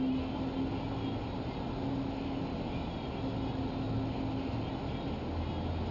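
Liebherr LHM 400 mobile harbour crane's engine and machinery running steadily: a low hum whose pitch shifts a little, with a deeper hum setting in near the end.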